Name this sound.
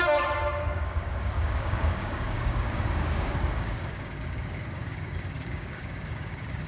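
train horn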